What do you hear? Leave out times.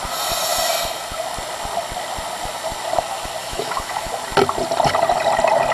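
Underwater sound from a camera among scuba divers: a steady watery rush.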